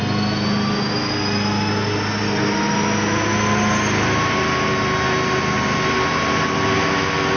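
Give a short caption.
Steady low hum.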